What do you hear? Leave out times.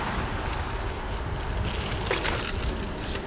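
Wind buffeting a bicycle rider's head-mounted action camera microphone, a steady low rumble, with a few light clicks and knocks.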